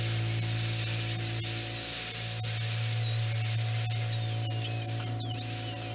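High-speed dental handpiece whining as its bur cuts a replica front tooth. The pitch wavers, then sags and swoops several times under load before the whine falls away and stops shortly before the end. A steady low hum runs underneath.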